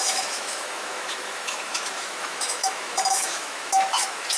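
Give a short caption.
A steel spoon clinking and scraping against a steel bowl during eating, a scattered run of light, irregular clinks.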